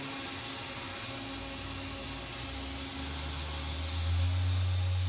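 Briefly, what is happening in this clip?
1990s Nakamura-Tome TW-10 CNC lathe running, a steady mechanical hum and hiss.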